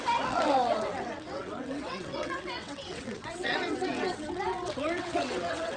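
A crowd of children's and adults' voices shouting and talking over one another as kids play in a swimming pool.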